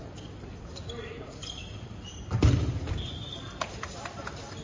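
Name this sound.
dodgeball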